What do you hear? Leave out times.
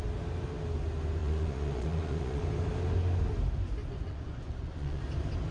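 Road noise inside a moving car's cabin: a steady low rumble of engine and tyres.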